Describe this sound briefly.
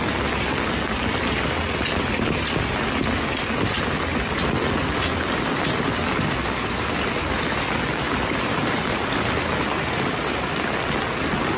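Steady rain falling on roofs and wet pavement, a constant hiss with scattered drops.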